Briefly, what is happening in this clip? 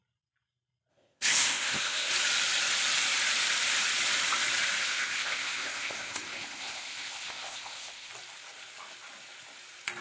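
Wet ground masala paste hitting hot oil in a steel kadai.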